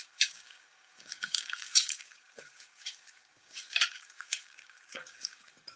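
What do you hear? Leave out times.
Pink slime with white foam beads mixed in (floam) being kneaded and squeezed by hand in a glass bowl: irregular squishing, crackling and popping.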